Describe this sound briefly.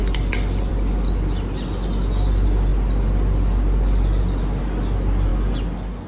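Birds chirping now and then over a steady low background hum.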